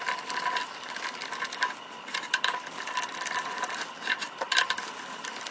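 Cover screws of a Suntec B2VA-8216 oil burner fuel pump being backed out with a hand driver: faint, irregular small clicks and scrapes of metal on metal.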